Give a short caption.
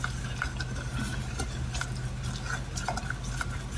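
Wooden spoon stirring melted butter and sugar in a stainless steel saucepan.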